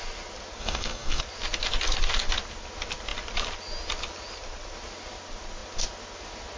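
Typing on a computer keyboard: a quick run of keystrokes about a half to two and a half seconds in, then a few single clicks with pauses between them.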